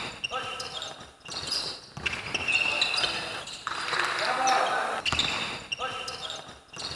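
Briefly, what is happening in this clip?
Basketball bouncing on the court during play in a large gym hall, with repeated sharp strikes, mixed with players' voices calling out.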